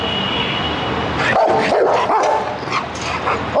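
Rottweiler barking excitedly at a ball held up out of reach, loudest in a run of barks about one and a half seconds in.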